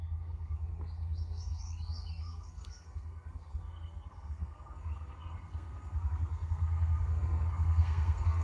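Birds chirping in short rising and falling notes, mostly in the first few seconds, over a steady low rumble that grows louder toward the end.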